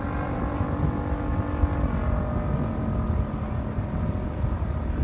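Wind rumbling on the microphone, with a steady engine drone in the background that drops slightly in pitch about one and a half seconds in.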